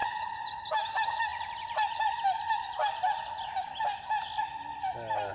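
A flock of geese honking in flight, many short calls overlapping and repeating without a break.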